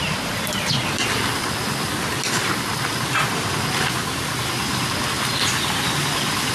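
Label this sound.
egg cracking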